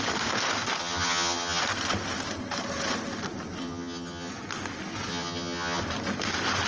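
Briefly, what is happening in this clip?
Running footsteps through dry leaf litter and undergrowth.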